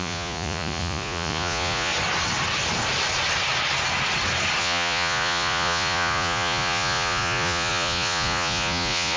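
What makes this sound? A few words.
turboprop airliner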